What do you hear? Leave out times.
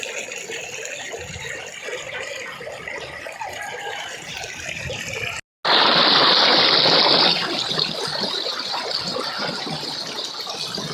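Shallow stream flowing, a steady rush of running water.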